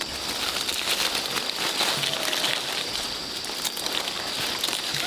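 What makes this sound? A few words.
leaves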